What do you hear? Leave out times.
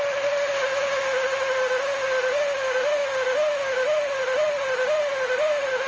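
Starter motor cranking a Budd RDC railcar's Cummins NTA855 diesel on a start attempt after 11 years idle.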